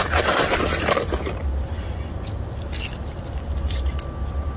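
Small metal hand tools clinking and rattling as a hand rummages in a tool belt pouch: a dense run of clatter in the first second and a half, then a few scattered clicks.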